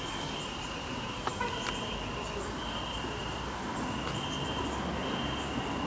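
A cricket trilling: a steady high-pitched trill in stretches of about a second with short gaps between, over a faint background hiss.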